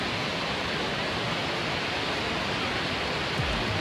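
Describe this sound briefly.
Iguazú Falls: the steady, unbroken rush of a large waterfall, heavy water plunging into the river below.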